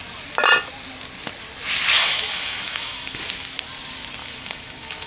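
A sharp metallic clank about half a second in, then bacon-wrapped prunes hitting a hot cast-iron skillet over a campfire and sizzling in a swell that fades, with small crackles and pops from the wood fire.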